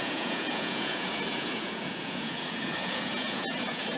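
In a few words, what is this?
freight train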